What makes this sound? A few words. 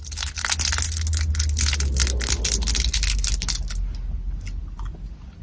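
wrapper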